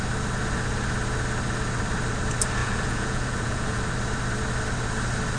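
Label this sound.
hum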